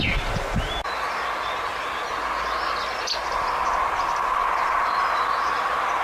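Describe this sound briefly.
A small songbird singing in the background.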